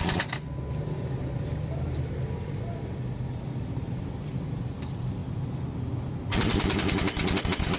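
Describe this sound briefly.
Impact wrench hammering on the wheel nuts of a dump truck wheel in four bursts.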